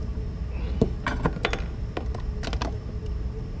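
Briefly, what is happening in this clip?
Scattered light clicks and taps, small hard objects handled at a workbench, in a few clusters over a steady faint hum.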